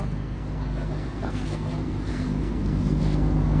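A motor vehicle engine running steadily close by, its hum growing louder over the last second or so, with faint voices in the background.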